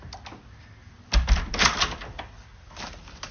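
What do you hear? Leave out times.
Irregular sharp clicks and light knocks.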